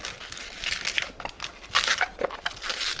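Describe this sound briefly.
A latex 260 modelling balloon being twisted into bubbles and an ear twist, the rubber rubbing and scraping against itself and the hands in quick, irregular bursts of rustling.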